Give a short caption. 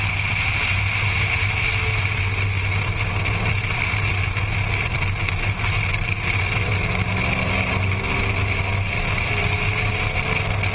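Ford Mustang lapping a road-racing circuit, heard from a camera mounted outside on the door: steady rushing wind on the microphone, with the engine note faintly rising and falling beneath it.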